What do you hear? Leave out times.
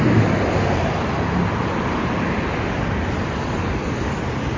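Road traffic with cars going by, a steady hum of tyres and engines.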